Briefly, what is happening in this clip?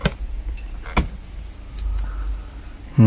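A plastic pry pick working around the seam between a Redmi 9A's back cover and frame: light scraping with a dozen or so scattered sharp plastic clicks as the cover is pried loose.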